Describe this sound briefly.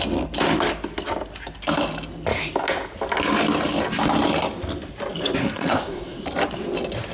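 Plastic toys and Lego pieces clattering and knocking on a wooden tabletop as they are handled: irregular clicks and rattles in bunches.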